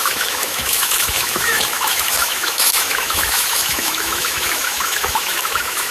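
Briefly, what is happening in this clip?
A small, shallow brook trickling over flat rock and stones: a faint, steady rush of running water, with a few light clicks.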